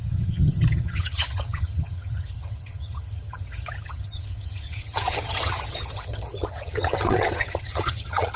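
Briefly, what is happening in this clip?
Bare feet squelching and sloshing through soft mud and shallow muddy water, with irregular small splashes and sucking sounds as each foot is pulled out.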